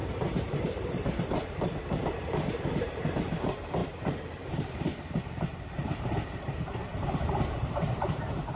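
Passenger train coaches rolling past and away, their wheels clattering over the rail joints above a steady rumble. The clacks come thick at first and thin out as the last coaches draw off.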